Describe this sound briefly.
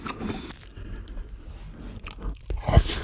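Close-miked chewing of a mouthful of yeolmu-bibimbap, with many small crunches from the raw vegetables and bean sprouts.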